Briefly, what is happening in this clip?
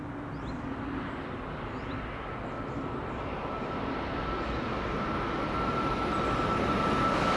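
A high-speed train approaching and passing at speed on the high-speed line.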